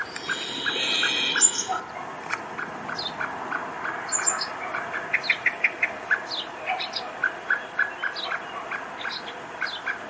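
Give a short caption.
Male common blackbird giving its alarm call, a parent searching for its fledgling.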